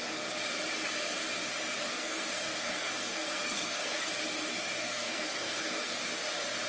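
Steady room-tone hiss with a faint high steady tone and a few faint ticks.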